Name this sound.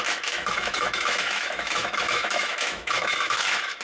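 coin payout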